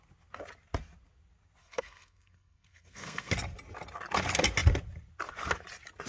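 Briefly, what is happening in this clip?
Irregular clatter of metal parts and tools being handled and worked loose from a car's floor and footwell, with knocks, rattles and scrapes.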